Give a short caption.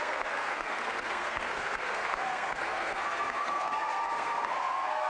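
A large crowd in a debating chamber applauding steadily after a vote result.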